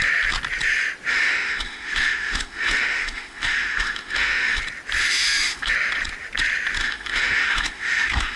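A person breathing hard in a steady rhythm while exercising, each breath a short rush of air about every half second to a second, with scattered knocks and clicks throughout.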